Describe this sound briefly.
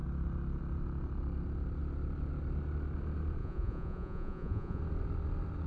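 Yamaha YB125SP's 125 cc single-cylinder four-stroke engine running under way.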